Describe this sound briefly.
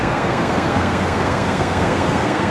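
Steady rushing wind noise on the microphone of a camera mounted on a moving bicycle, mixed with the hum of the tyres rolling over the pavement.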